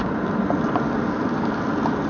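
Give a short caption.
A cup-noodle's paper lid is peeled back and its packaging handled.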